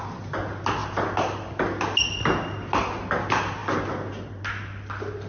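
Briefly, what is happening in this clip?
Table tennis rally.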